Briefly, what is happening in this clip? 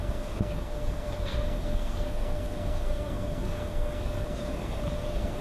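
Steady room hum and low rumble with one constant mid-pitched tone running through it, and a few faint clicks.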